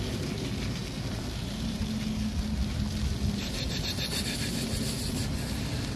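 Steady rumbling wind and rubbing noise on a handheld phone microphone while cycling, with a faint low hum that comes and goes.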